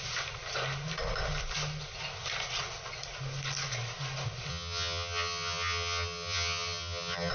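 Lecture-theatre bustle as the audience packs up: scattered knocks, clicks and clatter of bags, desks and seats, with two louder thumps about a second in and near the end.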